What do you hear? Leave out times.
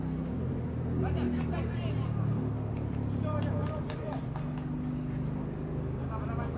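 Indistinct shouts and calls from boys and coaches on an open football pitch, heard from the touchline, over a steady low engine-like hum.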